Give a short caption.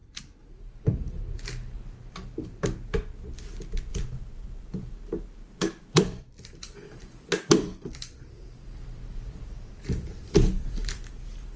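Hand-squeezed metal staple gun driving staples into the hardwood frame of a canoe seat.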